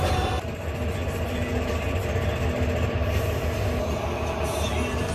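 Tractor engine running with a steady low drone, heard from inside the cab; a higher whine stops under half a second in.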